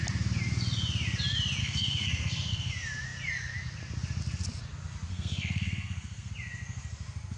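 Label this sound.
bird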